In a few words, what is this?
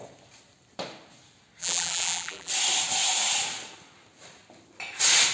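hiss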